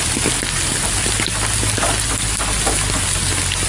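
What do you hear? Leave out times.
Steady rain falling, a dense hiss full of small ticking drops over a low rumble.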